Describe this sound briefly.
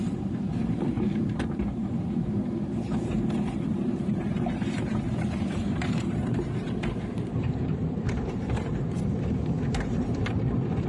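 Small steel wheels of a 7 1/4-inch gauge miniature railway brake van running along the rails, heard from on board as a steady rumble with irregular ticks. The owner is unsure of the ticking but says it sounds like a wheel flat.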